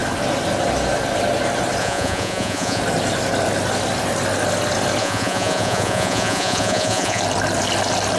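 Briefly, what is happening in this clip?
Water running through a DIY aquarium overflow and its PVC drain pipes down to the sump, a steady noisy flow.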